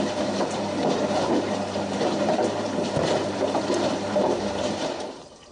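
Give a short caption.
Beko WM6103 washing machine's drum turning in its final rinse.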